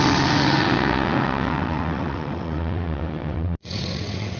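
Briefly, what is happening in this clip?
Diesel engine of a Hino box truck pulling past and away up the grade, with its engine note and road noise fading.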